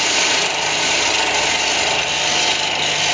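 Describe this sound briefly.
Rod chamfering machine running steadily while chamfering metal rod ends: a constant electric-motor hum under a dense machining noise.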